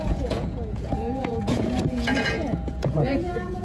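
Indistinct voices talking, over a few sharp clicks and knocks as a cardboard box of glass espresso cups is handled and opened.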